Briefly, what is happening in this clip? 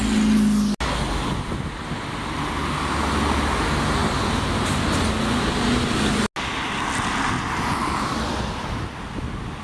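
City buses' engines running as they approach and pull away in street traffic, with road noise around them. The sound breaks off abruptly several times where one clip ends and the next begins.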